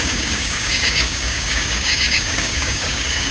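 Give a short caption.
Crickets chirping in a steady, evenly spaced rhythm, with a continuous higher insect trill behind them and a low steady rumble underneath.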